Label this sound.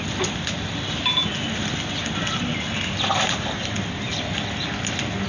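fire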